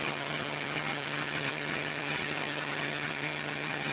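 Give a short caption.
EPS foam hot melting machine running: the steady mechanical noise of its crusher and screw-extruder motors, with a low hum and a high whine, and a few sharp clicks and knocks.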